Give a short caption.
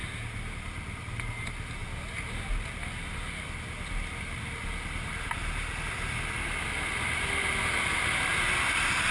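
Town-street traffic noise around a stopped motorcycle.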